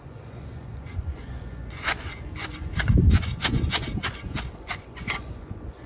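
A hand tool scraping and stabbing in gritty soil and concrete mix around a flagpole sleeve in the hole. A quick run of scratchy strokes, about three a second, starts about one and a half seconds in, with a dull thump among them.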